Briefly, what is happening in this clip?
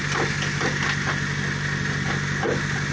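Honda Civic's D15B7 four-cylinder engine idling steadily through a straight-through 2.5-inch exhaust.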